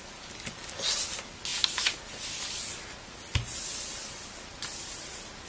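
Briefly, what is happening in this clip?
A sheet of paper rustling and rubbing as hands slide it and smooth it flat on a table, in several short swishes.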